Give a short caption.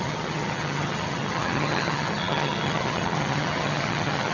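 Steady background road-traffic noise, a continuous even rumble and hiss with no distinct events.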